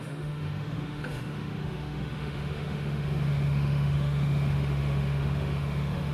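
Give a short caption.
Diesel engines of a Kubota tractor and a Kubota combine harvester running hard under load as the combine tows the stuck tractor out of mud on a cable.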